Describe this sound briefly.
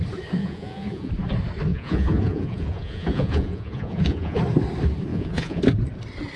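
Wind buffeting the microphone aboard a small fishing boat at sea, with many scattered short knocks and clicks.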